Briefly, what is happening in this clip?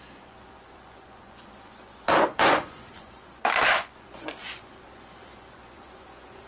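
A mallet striking a carving gouge, driving it into Alaskan yellow cedar.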